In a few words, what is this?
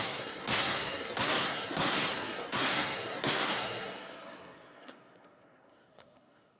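rifle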